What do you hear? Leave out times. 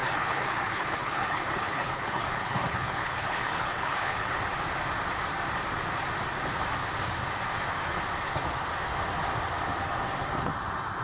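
Passenger train running at speed, heard through an open window: a steady rush and rumble of wheels on rails.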